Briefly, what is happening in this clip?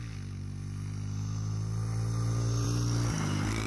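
Honda XR100 dirt bike's single-cylinder four-stroke engine revving through the gears as it laps an ice track.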